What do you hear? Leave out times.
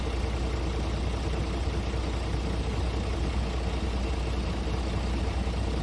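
Scania R tractor unit's diesel engine idling steadily.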